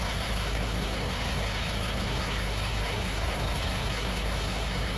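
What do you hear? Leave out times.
Genesis G70's 2.0-litre turbocharged four-cylinder engine starting.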